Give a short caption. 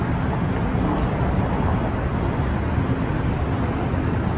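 Downtown street traffic: a steady rumble of vehicle engines and tyres, with an engine hum running underneath and voices mixed in.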